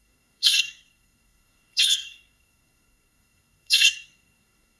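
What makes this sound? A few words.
budgie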